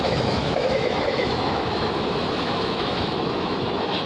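Indian Railways container freight train running through at speed: steady noise of its wagon wheels on the rails, easing slightly as the last wagons pass.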